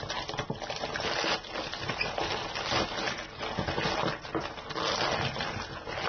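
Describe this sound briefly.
Plastic mailer bag being torn open and its contents unwrapped by hand: irregular crinkling and rustling, with sharper crackles now and then.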